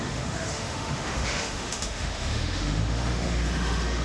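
A dense shoal of fish thrashing and splashing at the surface in a feeding frenzy, a churning wash of water. Under it runs a steady low engine rumble.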